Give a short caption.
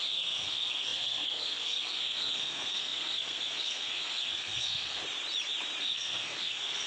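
A flock of hundreds of day-old chicks peeping together, a dense chorus of high-pitched cheeps.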